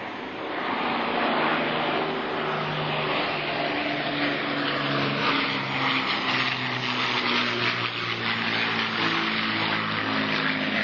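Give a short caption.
Avro Lancaster bomber's four Rolls-Royce Merlin piston engines droning in a low flypast.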